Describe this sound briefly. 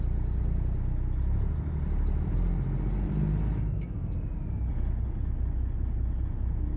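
Straight-piped Freightliner Classic XL truck engine pulling away under load.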